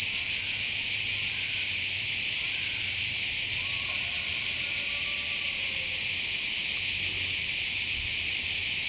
Livadia, Andros, Greece - Cicadas chorus
Cicadas surround us as we stand on a ancient stone bridge over the drying river bed.